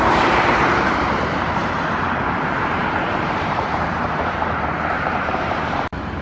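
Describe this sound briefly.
Distant, steady rumble and hiss of the Antonov An-124's four Progress D-18T turbofan engines at taxi power.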